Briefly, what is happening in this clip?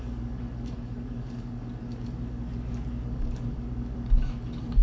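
A metal fork clicking against a plate and a mouthful of crunchy lettuce salad being chewed.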